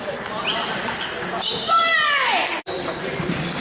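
Table tennis balls clicking off paddles and tables in a busy gymnasium, with a murmur of voices. About two seconds in comes a loud squeal that falls in pitch.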